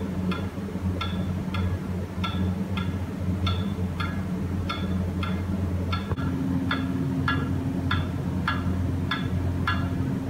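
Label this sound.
wall clock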